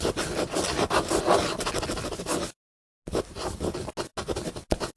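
Pen scratching across paper in handwriting strokes: a long stretch of continuous scratching, a short pause a little under three seconds in, then several shorter separate strokes with gaps between them.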